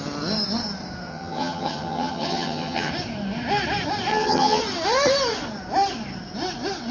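Nitro engine of a Serpent 811 Cobra 1/8-scale RC buggy being driven, its high pitch rising and falling in quick, repeated throttle blips.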